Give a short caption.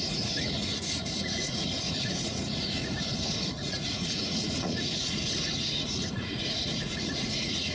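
Many sand martins at their burrow colony, twittering and chattering together as a faint, continuous high-pitched din that swells and fades.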